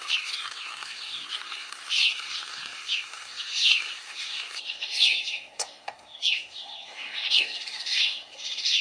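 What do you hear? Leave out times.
Small birds chirping over and over.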